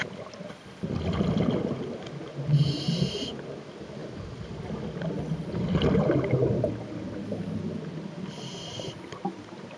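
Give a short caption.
Scuba diver breathing through a regulator underwater.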